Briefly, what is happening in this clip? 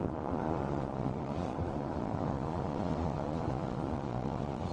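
Steady rumble of a vehicle on the move, road and engine noise with wind blowing on the microphone.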